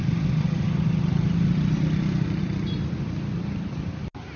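A motor vehicle engine running close by, a steady low rumble. It cuts out for an instant about four seconds in and then goes on quieter.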